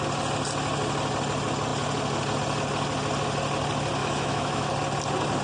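Vehicle engine idling steadily, with a short sharp click near the end.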